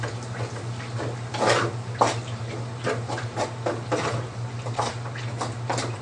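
Wooden spatula stirring fried rice in a metal wok, with many quick, irregular scrapes and taps against the pan. A steady low hum runs underneath.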